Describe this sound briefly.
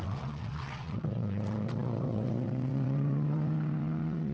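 Rally car engine at full throttle on a special stage, the pitch climbing and dropping back sharply at each gear change.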